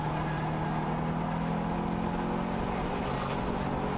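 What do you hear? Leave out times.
Acura Integra four-cylinder engine heard from inside the car at track pace, over steady wind and road noise.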